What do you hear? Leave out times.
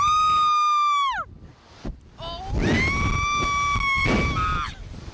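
Riders on a slingshot ride screaming as they are flung into the air.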